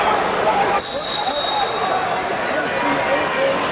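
Loud arena crowd at a wrestling match, many voices yelling and cheering at once. About a second in, a short high whistle sounds.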